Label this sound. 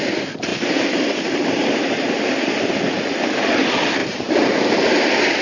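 snowboard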